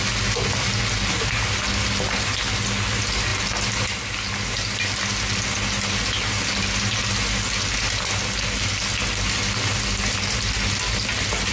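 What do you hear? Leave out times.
Sliced shallots sizzling as they fry in hot oil in an aluminium wok, stirred with chopsticks, with small clicks over a low steady hum.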